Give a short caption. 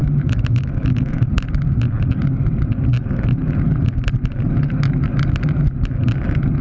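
Road bicycle ridden fast on asphalt: wind buffeting the bike-mounted camera's microphone over tyre noise, a steady loud low rumble with scattered small clicks and rattles.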